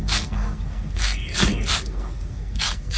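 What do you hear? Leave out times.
Hair-cutting shears snipping through quickweave hair, in irregular runs of quick, crisp snips with short pauses between, over a low handling rumble.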